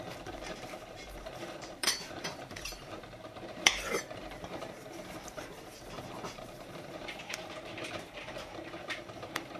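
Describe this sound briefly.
Dough being cut off and rolled into balls by hand on a countertop.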